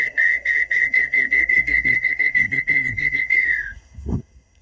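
A person whistling to call racing pigeons down to the loft: a few rising chirps, then a rapid run of short, even whistles at about six a second, ending in a falling note. A brief low whoosh follows just after.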